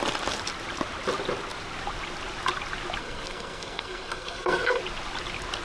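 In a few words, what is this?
frying pan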